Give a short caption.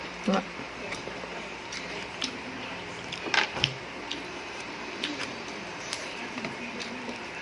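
Close-up eating sounds of a person eating rice and soy-sauce chicken by hand: scattered wet mouth smacks and chewing clicks.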